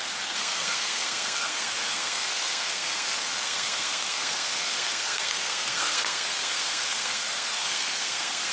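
Steady, even hiss of night-time forest ambience, with a few short sharp clicks about five to six seconds in.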